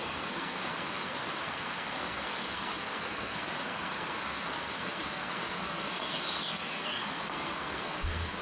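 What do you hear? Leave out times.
Steady rush of a jungle river running over rocks.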